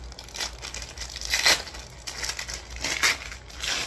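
Paper towel being crumpled and worked in the hands, in several short crinkling bursts, the loudest a little under halfway through.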